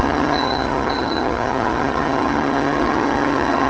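Prestige PIC 3.1 V3 induction cooktop's cooling fan running with a steady hum while the cooktop is on. Two short high beeps from the touch control panel about half a second and a second in, as buttons are pressed.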